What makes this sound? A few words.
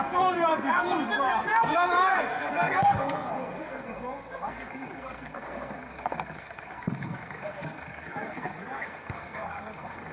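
football players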